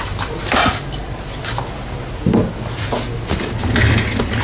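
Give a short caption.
Small parts being handled at a workbench: light taps, clicks and rustling.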